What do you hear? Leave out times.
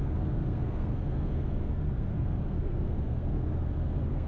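Truck's diesel engine and road noise while driving along, a steady low drone that holds even throughout.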